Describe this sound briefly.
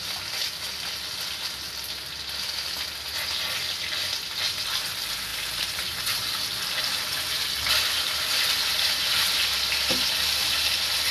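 Breaded chicken pieces sizzling as they fry in hot oil in a wok: a steady crackling hiss that grows louder over the last part.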